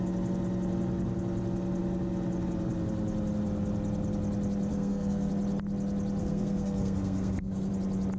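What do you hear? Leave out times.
MT-03 gyrocopter's engine and pusher propeller running steadily at climb power just after take-off, heard in the open cockpit.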